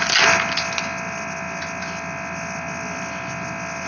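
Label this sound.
trading cards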